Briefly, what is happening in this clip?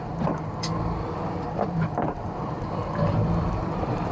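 A truck's engine running, heard from inside the cab.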